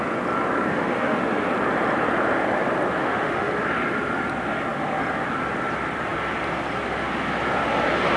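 Airbus A330-200 airliner on final approach, its twin jet engines giving a steady rushing noise with a faint high whine, growing gradually louder as it nears.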